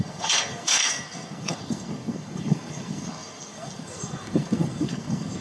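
Pole vault attempt: low thuds in the first half-second, then two sharp clacks with a brief ring about half a second in, the loudest sounds, as the pole and vaulter come down.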